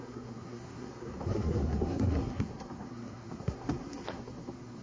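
Handling noise from a 1/50-scale diecast concrete mixer truck model being picked up and tipped onto its side. A low, muffled rustling comes first, then a few light clicks of the model against hands and table.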